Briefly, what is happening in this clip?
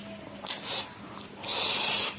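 Someone chewing and eating a pork dish.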